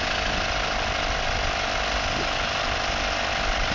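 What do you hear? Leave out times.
Two 12V electric air compressors running steadily with an even motor hum, inflating the air beams of an inflatable tent. Wind gusts on the microphone underneath.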